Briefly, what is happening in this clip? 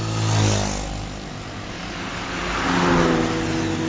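Road traffic.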